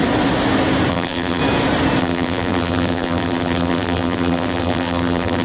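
Steady city street noise: a continuous rumble of traffic with a constant low hum running under it.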